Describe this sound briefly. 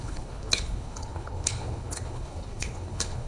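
Close-miked chewing of soft rice and fish curry, with many sharp, irregular wet mouth clicks and smacks over a faint steady low hum.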